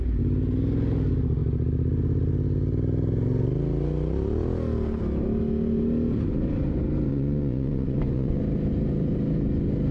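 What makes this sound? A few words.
motorcycle engine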